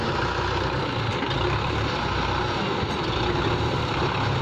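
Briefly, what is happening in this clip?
Belarus 510 tractor's diesel engine running steadily while it works its front loader.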